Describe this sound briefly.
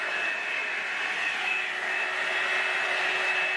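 Revlon One Step hot-air brush dryer running steadily: a constant rush of air with a thin, high steady whine from its motor.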